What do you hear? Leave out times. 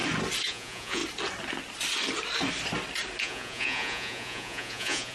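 Close-up eating noises.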